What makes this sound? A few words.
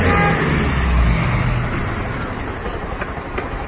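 vehicle horn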